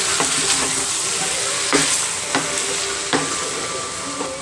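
Potato, capsicum and onion sizzling in oil in a metal kadai while being stirred with a wooden spatula, which knocks and scrapes against the pan several times.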